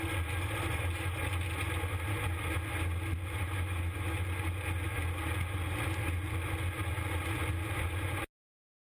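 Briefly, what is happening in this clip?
Combine harvester and its corn head running, a loud, steady low drone heard up close at the header.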